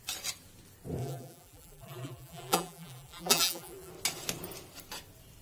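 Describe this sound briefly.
Metal spoon scraping and clinking against the side of a metal pressure cooker as freshly cooked rice is stirred and fluffed. The clinks and scrapes come at irregular intervals.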